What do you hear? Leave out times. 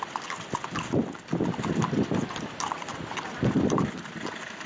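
Several horses walking past on a sandy road, their hooves clip-clopping in an uneven, overlapping rhythm, with a few louder, duller thuds among the clops.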